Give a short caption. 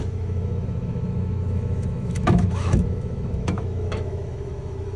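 Steady fan hum of a Bambu Lab X1 Carbon 3D printer after a finished print.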